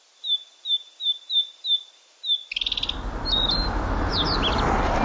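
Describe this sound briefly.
Small birds chirping.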